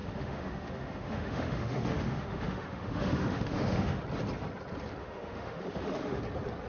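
Open-sided Jeep driving along a rough gravel dirt road: engine and tyre noise mixed with wind on the open cabin, a deep, uneven rush that swells and eases.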